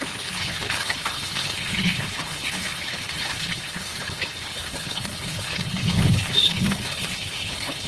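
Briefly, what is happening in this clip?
Taro root chunks sizzling and crackling as they shallow-fry in hot oil in a nonstick kadhai, with scattered pops.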